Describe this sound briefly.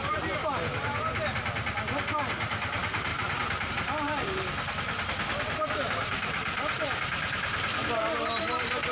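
A truck's diesel engine idling steadily close by, under the chatter of a crowd of men.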